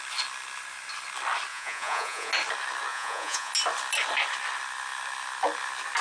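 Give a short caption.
A few light clicks and taps of wood and clamp handling.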